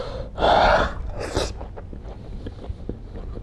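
A person's loud breathy huff about half a second in, followed by a shorter sharp puff of breath, with faint chewing around them, from someone eating with a full mouth.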